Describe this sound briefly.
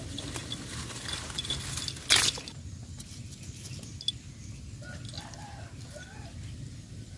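Dry leaves and twigs rustling and crackling as a pet mongoose roots through leaf litter.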